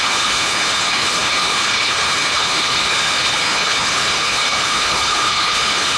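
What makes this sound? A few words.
jet engine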